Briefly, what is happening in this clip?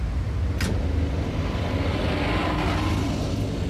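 Street traffic: a steady low rumble of cars.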